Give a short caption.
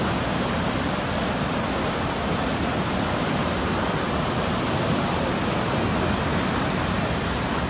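Churning whitewater of a river standing wave, rushing steadily and evenly.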